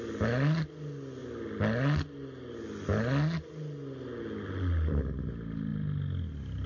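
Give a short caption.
Maserati Ghibli engine revved in repeated quick blips through an RES Racing aftermarket valved exhaust with quad tips, the car standing still, with sharp cracks at many of the blips.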